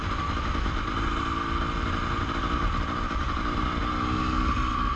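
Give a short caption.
Enduro dirt bike engine on rough single-track, revving up and dropping back again and again as the rider works the throttle, over a constant rushing noise.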